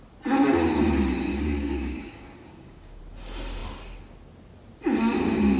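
A woman's audible paced yoga breathing: two long out-breaths of about a second and a half each, with a fainter in-breath between them.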